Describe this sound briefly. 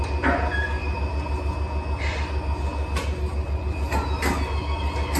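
Electrolux W75MP commercial washer-extractor spinning at high speed in its final extraction spin, a steady whine over a fast, even low throb.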